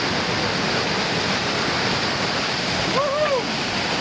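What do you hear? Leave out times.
Whitewater rapid pouring over rocks, a loud, steady rush of water.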